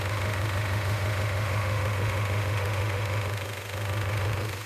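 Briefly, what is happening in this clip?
Mitsubishi Canter fire truck engine idling steadily.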